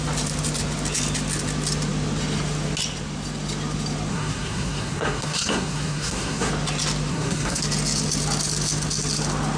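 Hands handling a strip of P400 abrasive paper wrapped around a cast iron piston in a lathe chuck: rustling and crinkling of the paper with scattered light clicks and taps. Near the end a wooden clamp block is fitted around it, over a steady low hum.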